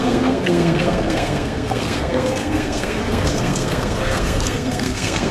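Several people talking in the background of an outdoor street, with footsteps and occasional sharp clicks.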